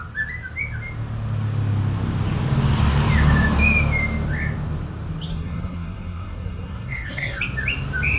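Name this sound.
songbird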